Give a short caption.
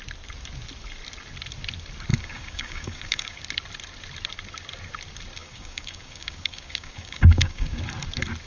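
Muffled underwater sound picked up by a camera held below the surface: a low, sloshing rumble of moving water, with a few sharp knocks.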